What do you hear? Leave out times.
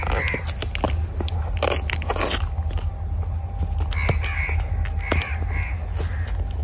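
Crows cawing in short runs of calls, mixed with crackles and taps from packing tape being picked and peeled off a cardboard box.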